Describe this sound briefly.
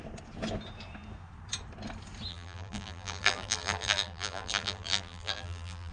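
Hand ratchet wrench clicking in short runs as the nuts on new U-bolts clamping the front leaf spring to the axle are tightened, with light metal clinks between runs, over a steady low hum.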